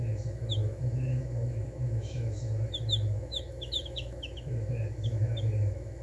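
Domestic chicken chicks peeping: short, high notes in quick twos and threes, busiest around the middle. Under them a loud low hum comes and goes, fading out about five and a half seconds in.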